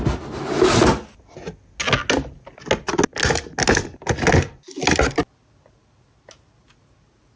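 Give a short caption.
Clear adhesive tape seals being peeled off a cardboard toy box.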